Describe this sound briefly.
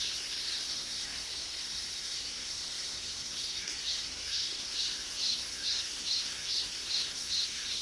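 Cicadas singing in summer woodland: a steady high buzz.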